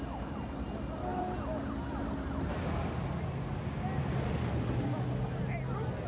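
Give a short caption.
Street noise of rioting and looting.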